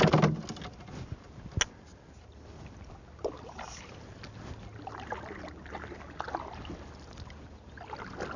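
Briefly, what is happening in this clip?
Canoe paddle strokes swishing through the water.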